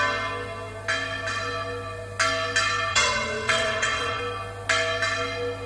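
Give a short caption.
Church tower bells swung full circle in the Valencian volteo style.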